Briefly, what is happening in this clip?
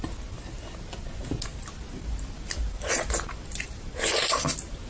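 Close-miked eating by hand: soft wet chewing and mouth clicks of someone eating egusi soup.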